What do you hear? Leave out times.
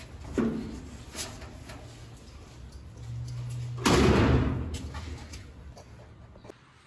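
Shuffling and light knocks as a person moves out of a stripped car body.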